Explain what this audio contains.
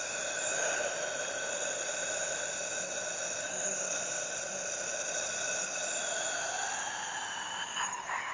Sound effects > Human sounds and actions
Sucking air with ingressive whistle
Slowly sucking air through the mouth and producing a short ingressive whistle.
air, human, whistle